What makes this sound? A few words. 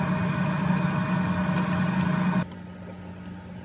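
frying pan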